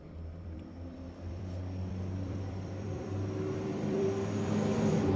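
A motor engine droning steadily, getting gradually louder toward the end, with a faint high whine above it.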